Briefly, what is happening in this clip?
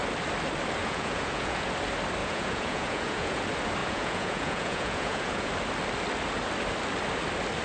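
Small cascade on a stream: water pouring over a low stone step in a steady, even rush.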